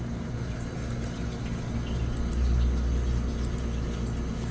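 Steady low mechanical hum of room equipment, with a few faint ticks over it.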